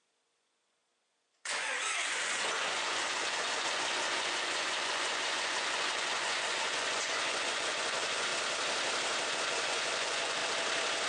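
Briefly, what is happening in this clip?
John Deere 5400 tractor's three-cylinder turbo diesel engine starting up on fresh oil.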